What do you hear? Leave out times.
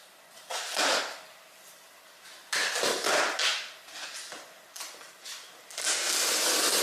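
Cardboard box being handled and slit open with a knife along its packing tape.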